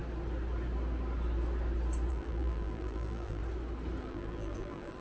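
Steady low rumble and faint hum of BART station background noise, with no distinct event standing out.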